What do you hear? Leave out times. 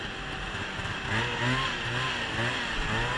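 Two-stroke engine of a 1971 Ski-Doo TNT 640 snowmobile running while the sled is ridden, with wind noise.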